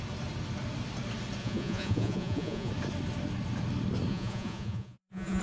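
Steady machinery drone aboard a squid-jigging fishing vessel, with a low hum underneath. It cuts out abruptly for a moment near the end.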